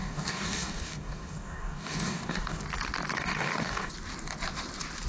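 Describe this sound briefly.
Dry leaf litter and twigs on a forest floor rustling and crackling under movement.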